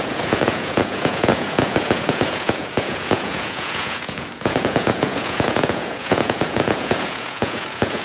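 Fireworks display: a dense, rapid barrage of bangs and crackling from bursting aerial shells, easing slightly about four seconds in before another quick run of bangs.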